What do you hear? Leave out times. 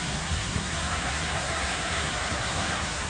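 CT80 ride-on floor scrubber running as it drives and scrubs the floor.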